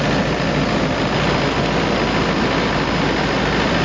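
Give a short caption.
Self-propelled windrower's engine running steadily, a continuous mechanical drone with a constant hum.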